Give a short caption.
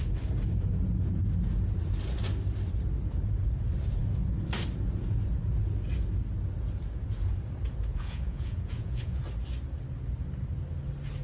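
Glued wooden strips being handled and pressed into a bending jig: faint rubbing and a few scattered knocks.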